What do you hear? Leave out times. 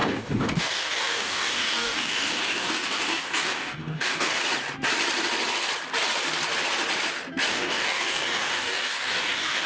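Corded DeWalt jigsaw cutting through thick, dense ipe hardwood along a curve. It runs at a steady level, with several short breaks.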